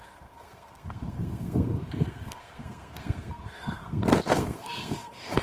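Tennis rally on an outdoor hard court: sharp pops of racket striking ball, spaced a second or so apart, among players' grunts and low rumbling movement, with a louder burst about four seconds in.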